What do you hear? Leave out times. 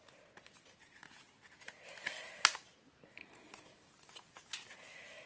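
Clicks, taps and knocks of a wooden picture frame being opened by hand, its back panel and fasteners knocking.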